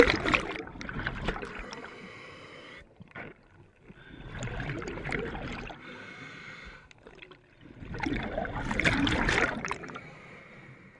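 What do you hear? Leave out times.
Scuba regulator breathing underwater.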